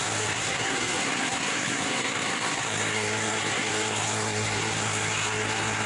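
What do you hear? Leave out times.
Handheld electric rotary hammer chiselling into a concrete floor, first in about six short bursts.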